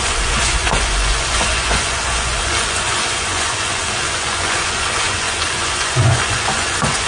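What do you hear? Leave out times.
Minced beef with diced vegetables sizzling in a frying pan while a wooden spatula stirs it, with scattered sharp knocks and scrapes of the spatula against the pan. The mince is nearly browned, its red almost gone.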